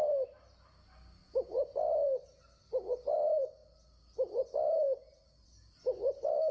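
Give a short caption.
Spotted dove cooing over and over.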